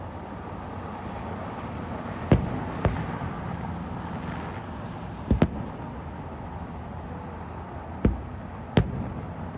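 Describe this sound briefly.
Aerial fireworks shells bursting at a distance.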